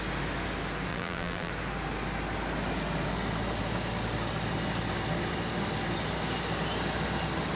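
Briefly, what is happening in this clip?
Cabin noise of a moving vehicle.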